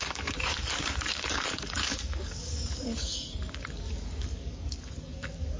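A hand kneading raw squid pieces into flour in a stone mortar: wet squishing and crackling, busiest in the first two seconds and sparser after.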